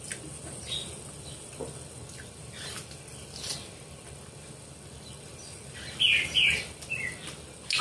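Mouth sounds of someone eating spicy chicken feet: soft chewing and lip-smacking clicks, with a couple of short high-pitched squeaky sucks about two-thirds of the way in and a sharp click near the end.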